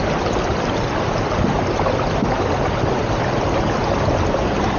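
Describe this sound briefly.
Shallow mountain stream flowing over rocks, a steady babbling rush, with a few short knocks scattered through it.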